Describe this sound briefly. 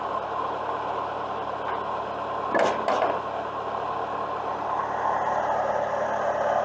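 A truck engine running steadily.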